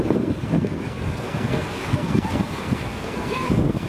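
Wind buffeting the microphone in uneven gusts, over the splashing of a swimmer doing front crawl in a pool.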